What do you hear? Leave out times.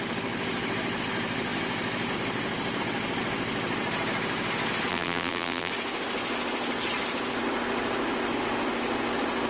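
Polar Air two-cylinder electric air compressor running steadily in regular mode, its intakes drawing through hoses to a pickup truck muffler that acts as an intake silencer.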